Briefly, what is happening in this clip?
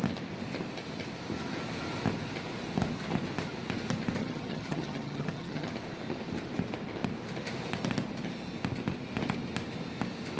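Many fireworks and firecrackers going off without pause: a dense stream of sharp cracks and bangs over a continuous low rumble.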